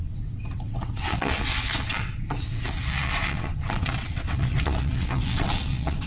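Pages of a children's book being handled and leafed through: soft paper rustling with a few light clicks and taps, the sharpest about a second in.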